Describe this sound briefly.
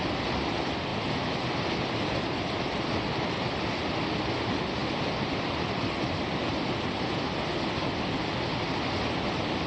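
Whitewater rapids rushing: a loud, steady wash of churning river water with no let-up.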